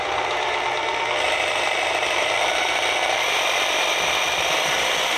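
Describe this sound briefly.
Makita XVJ03Z 18V cordless jigsaw running with no load, its blade stroking in the air.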